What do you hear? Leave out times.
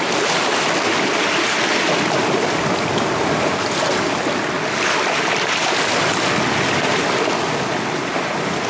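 Small sea waves washing up on a sandy shore, each one a rush of surf that swells and fades.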